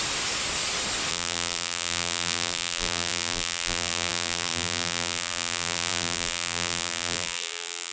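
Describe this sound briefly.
Electric angle grinder running steadily, grinding on a steel mower deck, with a constant high whine.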